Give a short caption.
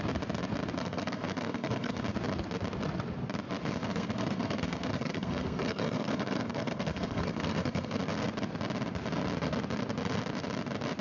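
Daytime fireworks going off in a dense, unbroken barrage of rapid bangs and crackling.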